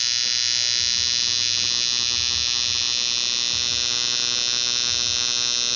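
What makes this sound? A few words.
tattoo machine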